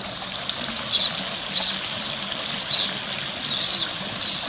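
Water spilling over a concrete weir into a canal, a steady rush, with short high chirps about once a second.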